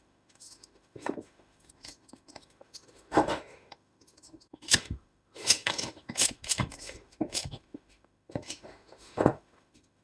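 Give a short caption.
Metal hand tools and engine parts being handled during reassembly of a chainsaw powerhead: scattered clinks, taps and scrapes of steel on metal.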